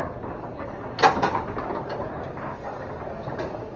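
Foosball being played on a Tornado table: the ball struck and knocked about by the men on the rods, giving a few sharp clacks, the loudest two close together about a second in.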